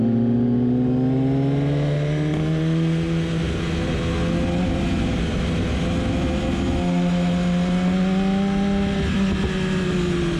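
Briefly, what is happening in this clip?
BMW S1000RR inline-four engine running under way in a low gear.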